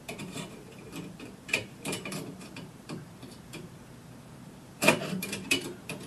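Scattered light clicks and taps of hard plastic trim being handled and worked loose: a car's cowl air intake grille under the windscreen being prised off. The clicks come irregularly, with a denser cluster starting about five seconds in.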